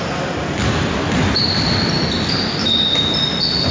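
Indoor basketball play: the ball bouncing on the court floor a few times, and sneakers squeaking in high squeals, over a steady background of player and spectator noise.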